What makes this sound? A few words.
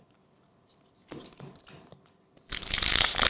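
card pack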